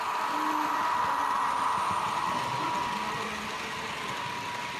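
HO-scale model electric locomotive (HAG Re 460) hauling a container train past on model railway track: a steady motor whine over the rolling rumble of metal wheels on the rails, swelling as the train comes close about a second in and then easing off.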